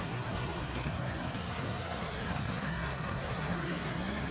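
Tractor engines running steadily as a procession of tractors drives past: a vintage blue Fordson Major goes by, then large modern red tractors come up, a steady low engine drone.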